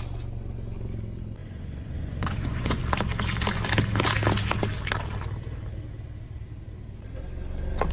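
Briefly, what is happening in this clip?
A car engine running slowly under load while its tyre rolls over and crushes a series of objects, among them plastic tubs of jelly.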